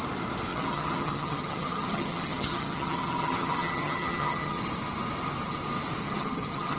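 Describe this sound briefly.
Taiwan High Speed Rail 700T train pulling into an underground station.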